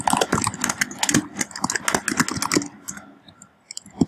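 Typing on a computer keyboard: a quick run of keystrokes for about three seconds that thins to a few faint taps near the end.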